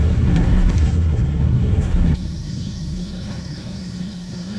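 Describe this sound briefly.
Vehicle driving along a dirt road: a loud, steady rumble of tyres and engine.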